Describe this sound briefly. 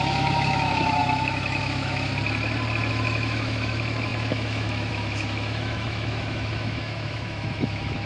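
New Holland 4710 tractor's 47 hp three-cylinder diesel engine running steadily under load, pulling a mouldboard plough through the soil.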